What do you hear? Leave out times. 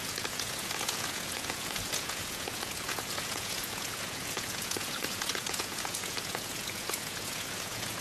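Rain mixed with wet snow falling on a lake: a steady hiss of drops on the water, with many scattered, sharper drips throughout.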